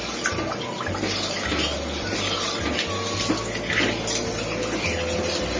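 A spoon stirring a thin liquid of water, coconut milk and agar in a nonstick frying pan, the liquid sloshing and swishing round the pan, with small scrapes of the spoon on the pan.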